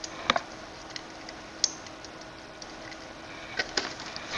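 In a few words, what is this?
computer keyboard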